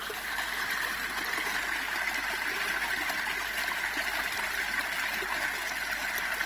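A small waterfall and the stream below it flowing: a steady, even noise of falling and running water.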